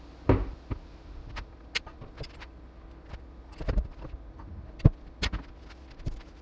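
Stainless steel sink knocking and clunking against the countertop as it is set into the cutout and shifted by hand, in scattered sharp knocks and metallic taps. The loudest knock comes about half a second in, another near the middle.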